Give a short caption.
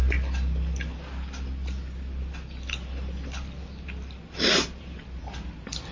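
Close-up chewing and wet mouth clicks as a person eats rice and fried fish, over a steady low hum.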